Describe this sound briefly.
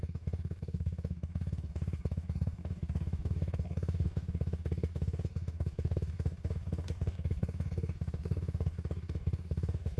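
ATV engine idling steadily with an even, fast pulse.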